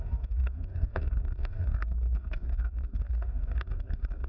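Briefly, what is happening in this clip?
Steady road and wind rumble heard from a moving cyclocross bike, with frequent small clicks and rattles throughout.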